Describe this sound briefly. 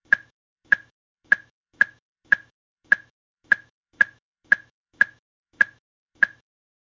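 Simulated patient monitor's heartbeat beep in the DART Sim app.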